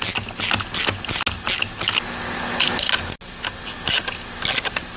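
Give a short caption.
Socket ratchet clicking in short runs of quick clicks, with brief pauses between strokes, as it tightens the nuts that hold a trimmer's carburetor and air filter base on their studs.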